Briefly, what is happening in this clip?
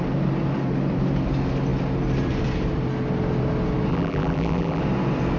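Hanif Enterprise Hino AK1J bus engine running steadily at highway speed, heard from inside the cab, with road noise under it.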